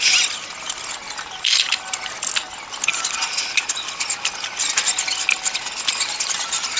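Rapid, irregular high-pitched clicks, clinks and squeaks of metal parts and tools being handled while a small scooter engine is fitted onto its mount. The sound is sped up into a chattering, with one louder clatter about one and a half seconds in.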